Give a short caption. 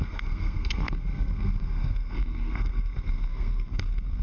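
Ford Bronco's engine running as the truck drives a flooded, muddy off-road trail, a heavy low rumble picked up by a camera mounted on the truck's body.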